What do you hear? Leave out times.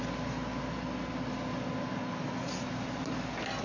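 Steady hum of kitchen equipment.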